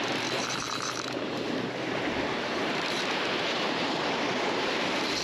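Surf washing onto the beach with wind on the microphone, and a spinning reel's mechanism clicking rapidly in short stretches near the start and again near the end while a hooked fish is being fought.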